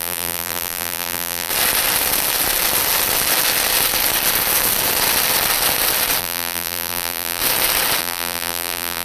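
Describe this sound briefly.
E6010 stick-electrode welding arc running on steel pipe.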